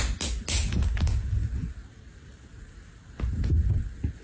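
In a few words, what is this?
clicks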